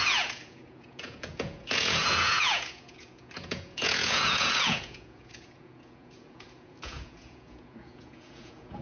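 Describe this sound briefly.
Milwaukee cordless impact wrench loosening the lug nuts on a Subaru wheel.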